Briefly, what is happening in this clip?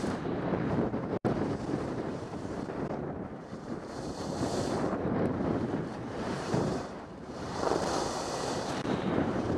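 Skis running on groomed snow with wind rushing over the microphone of a camera worn by the skier.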